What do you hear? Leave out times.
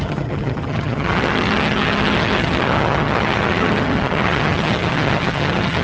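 Quadcopter's electric motors and propellers buzzing steadily, the pitch stepping up and down as the drone manoeuvres, with wind rushing over the microphone.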